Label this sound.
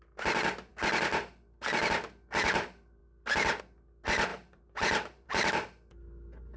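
gel blaster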